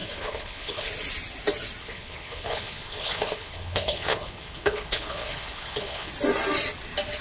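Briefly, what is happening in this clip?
Food sizzling as it fries in a pan, stirred with a spatula that scrapes and knocks irregularly against the pan.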